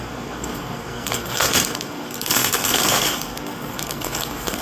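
Crinkling of a plastic chip bag being handled, in two rustling spells about one and a half seconds in and again from about two and a half seconds in, with more rustling near the end.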